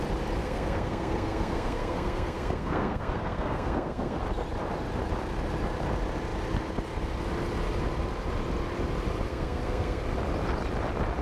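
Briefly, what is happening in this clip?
Indoor rental go-kart running flat out on a lap, heard from a camera mounted on the kart: a loud, steady drive sound over a heavy low rumble. Its pitch drifts up and down as the speed changes through the corners.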